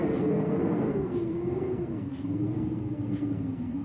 Wind in doorway
I used my ipad (gen 6) to record these eerie sounds at the front doorway. You may hear a clock in the background. Enjoy!
Wind, Weather, Windy